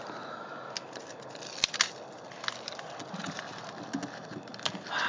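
Dry leaves and gravelly soil crunching and crackling, with a few sharp snaps over a steady rustling.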